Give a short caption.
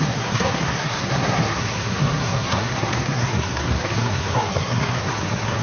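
Steady rain falling, with a low, unsteady rumble underneath.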